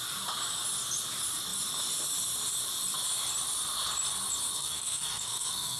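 Dental ultrasonic scaler running on the lower teeth, with its water spray and the suction tube in the mouth: a steady high hiss and whine as it clears tartar.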